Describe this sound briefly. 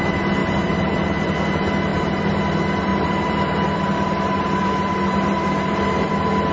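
Steady engine noise of the aircraft flying over the plant, heard from on board: a constant drone with a steady high whine over it, unchanging throughout.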